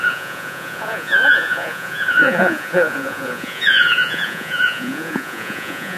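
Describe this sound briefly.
A flock of yellow-throated toucans calling from a tree. Several birds give short calls again and again, overlapping one another.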